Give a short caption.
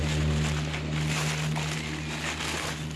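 Newspaper packing crinkling and rustling in repeated crackly bursts as gloved hands unwrap it from a potted cactus, over a steady low hum.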